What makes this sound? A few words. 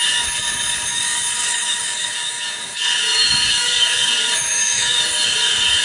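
bandsaw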